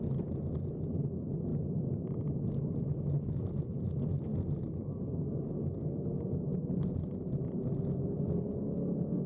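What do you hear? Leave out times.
Inside the cabin of a Subaru rally car: its flat-four engine running under load, with steady road rumble and an intermittent crackle of gravel under the tyres as the car drives a wet gravel stage. The engine pitch rises and falls with the throttle.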